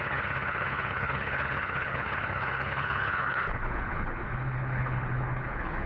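Honda CBR600 four-cylinder motorcycle engine, swapped into a go-kart, running steadily at idle; it cuts off abruptly with a click about three seconds in, replaced by a duller, steady low hum.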